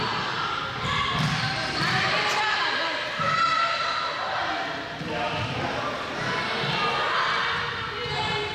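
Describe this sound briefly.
Indistinct chatter of several voices, echoing in a large sports hall, with balls bouncing on the hard floor now and then.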